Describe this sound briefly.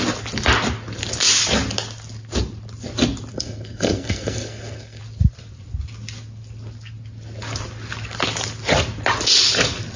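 Hands stretching, folding and poking a thick slime: irregular sticky crackles, pops and squelches as the slime pulls apart and is pressed. The crackling comes in two busy stretches.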